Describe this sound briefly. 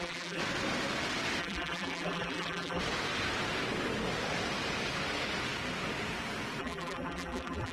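Spouting hot spring jetting steam and boiling water from its well tower, a loud steady rushing hiss with water splashing.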